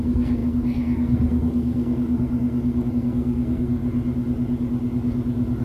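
A steady mechanical hum holding one pitch, over a low, rapidly fluttering rumble.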